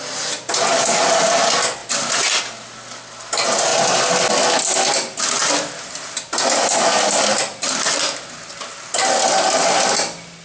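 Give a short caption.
Martin Yale GC10 business card slitter running, feeding and cutting sheets one after another with its rotary slitting and cross-cut blades.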